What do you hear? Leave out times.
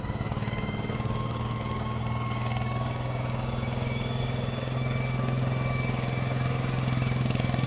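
Hand tractor engine running steadily as it levels mud in a flooded rice paddy.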